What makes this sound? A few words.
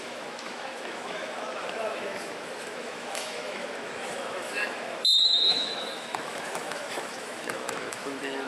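whistle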